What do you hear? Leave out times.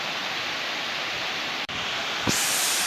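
Waterfall pouring down a rock face into a plunge pool.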